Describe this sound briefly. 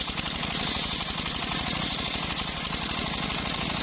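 Engine-driven homemade circular saw bench running steadily as its large blade rips a teak log lengthwise: the engine's rapid, even firing under a continuous high hiss of the blade cutting through the wood.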